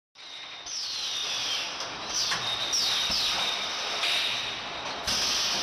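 Automatic sauce filling machine running, starting about half a second in: a steady high whine over a noisy hiss, with several short falling squeals, a few sharp knocks and bursts of air hiss from its pneumatic valves.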